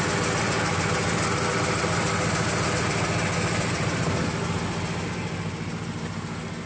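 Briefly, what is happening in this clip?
Porsche 928S 4.7-litre V8 idling steadily, heard from beneath the car.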